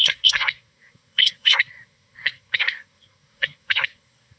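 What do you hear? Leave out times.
Common quail calling over and over: short, sharp, high notes in quick clusters, with a few fuller, lower-reaching calls among them.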